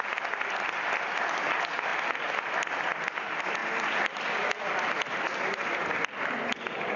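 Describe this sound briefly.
Audience applauding.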